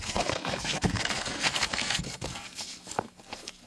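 Rustling, scraping and tapping of a paper-wrapped aerial firework ball shell being handled and turned in the hand close to the microphone, a quick irregular run of crackles that fades out about three seconds in.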